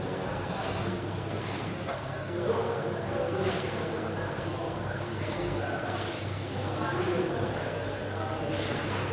Bezalel Academy of Arts and Design - Cafeteria - Bezalel, noon, Cafeteria
מחוז ירושלים, מדינת ישראל, 21 March 2016